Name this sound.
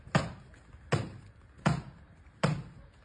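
landing thuds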